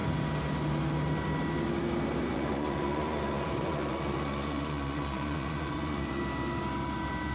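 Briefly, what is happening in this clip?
Caterpillar 3126 inline-six diesel engine of a Freightliner FL80 truck running steadily, with a steady whine above the engine note.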